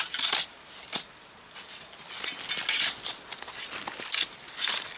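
Spade scraping into a heap of loose earth and tossing soil down into holes in an earthen dike. It comes as a series of short scrapes and rustles of falling soil at irregular intervals, several times over.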